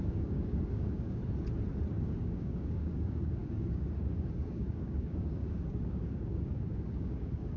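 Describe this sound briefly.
Steady low rumble of a jet airliner's engines and airframe heard from inside the cabin as the plane taxis on the ground.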